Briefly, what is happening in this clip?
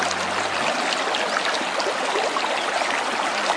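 Shallow river running over a stony bed, a steady rushing babble of water.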